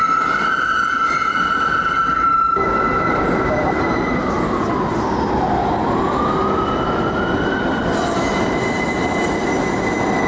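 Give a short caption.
Steel subway wheels squealing on a tight curve.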